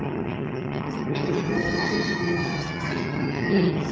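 Newborn baby's first cry just after birth: one long wail starting just over a second in, easing down in pitch near the end.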